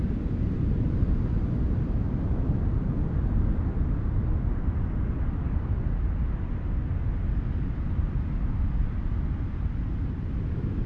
Cooks Landing, Atiu Island, Cookinseln - Pacific at midnight, high tide
Waves on the beach at a place that was signposted "Cooks Landing".It is said that James Cook first set foot on Atiu somewhere in this area. At the night of the recording there were, apart from myself, no intruders. The beach was alive with hermit crabs. The roar of the surf on the outer reef at high tide sets the background for the softer splashing and rushing of the waves on a beach consisting of seashell fragments, coral rabble and coral sand. Dummy head Microphopne facing seaward, about 6 meters away from the waterline. Recorded with a Sound Devices 702 field recorder and a modified Crown - SASS setup incorporating two Sennheiser mkh 20 microphones.